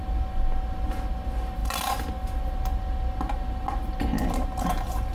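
Diamond painting straightening tool run along rows of round drills on a canvas: scattered light clicks as the drills are knocked into line, with a short louder scrape about two seconds in.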